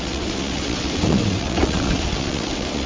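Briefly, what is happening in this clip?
Rain pattering on a car's windscreen, heard inside the cabin of a stationary car.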